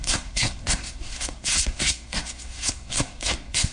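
A deck of oracle cards being shuffled by hand: a quick, slightly uneven run of short snaps as the cards slide and slap together, about three to four a second.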